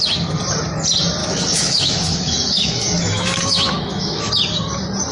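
A small bird chirping repeatedly: short, high chirps that slide downward, roughly one or two a second. A steady low rumble runs underneath.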